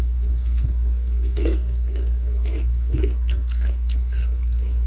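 Takis rolled tortilla chips being chewed, a run of short, irregular crunches, over a steady low hum.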